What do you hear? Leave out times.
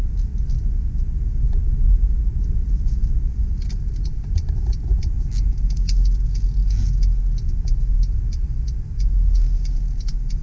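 Cabin noise of a 2007 Mercedes ML320 CDI turbo diesel being driven.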